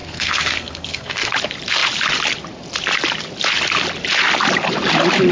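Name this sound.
footsteps in water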